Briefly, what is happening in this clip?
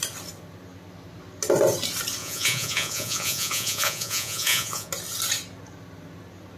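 Wire whisk beating a thin flour-and-water batter in a stainless steel bowl: quick clicking and scraping of the wires against the metal.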